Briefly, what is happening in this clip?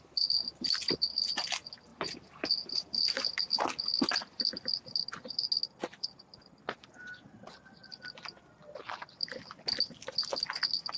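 Crickets chirping in a continuous high, pulsing trill, with irregular close scuffs and sharp clicks over it.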